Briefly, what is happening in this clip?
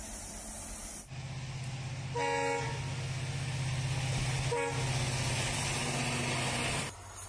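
Indian Railways locomotives passing.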